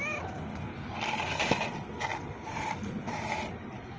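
A ginger cat gives one short meow that rises and falls in pitch, followed by four short scratchy noises.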